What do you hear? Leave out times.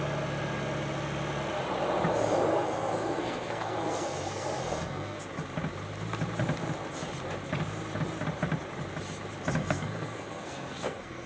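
Volvo L70G wheel loader's diesel engine working through a loading cycle, revving up and down again and again as it lifts, backs away and drives back to the truck.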